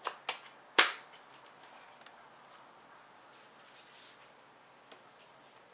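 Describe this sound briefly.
Clicks and knocks of a MacBook's aluminium bottom cover being fitted onto the case and the laptop being handled.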